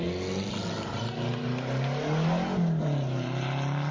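Rally car's engine accelerating hard out of a corner and away, its pitch rising, then dropping at a gear change about three seconds in before it holds steady.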